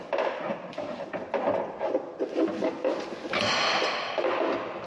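Heavy truck hub parts being handled and moved: a run of knocks and clanks, with one loud scrape lasting just under a second about three and a half seconds in.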